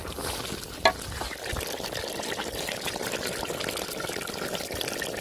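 A steady watery sound from a large aluminium pot of beef and softened tomatoes cooking in their own juices, with a single knock about a second in.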